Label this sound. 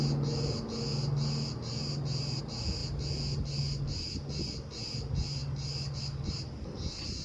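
insects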